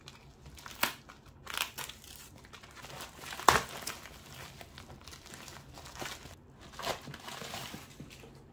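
Plastic bubble-mailer packaging crinkling and rustling as it is opened by hand. The crackles come irregularly, with a few sharper, louder ones; the loudest is about three and a half seconds in.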